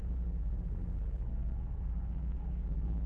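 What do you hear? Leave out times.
High-speed ferry's engines running at cruising speed, heard inside the passenger cabin: a loud, steady low drone with a faint steady hum above it.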